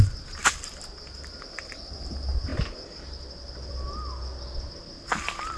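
A steady, high-pitched insect drone, with a short wavering bird whistle about three and a half seconds in and again near the end, and a few crunches of footsteps on dry leaves.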